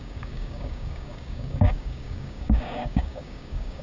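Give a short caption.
Muffled water sound heard by a camera submerged in its waterproof housing: a low, steady rumble.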